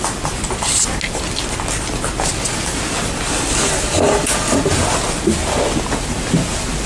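Two-week-old Labrador retriever puppies scuffling and nursing on towels, with soft rustles, small grunts and squeaks, and a few light knocks; the loudest is a short sound about halfway through.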